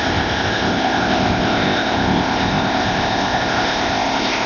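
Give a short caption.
Class 158 diesel multiple unit pulling away and accelerating past close by, its underfloor diesel engines working harder and growing louder. A thin high whine climbs in pitch as it gathers speed.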